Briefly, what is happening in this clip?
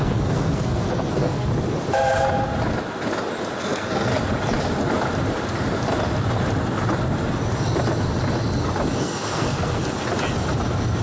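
A 15-inch-gauge Ravenglass and Eskdale Railway train running along the track.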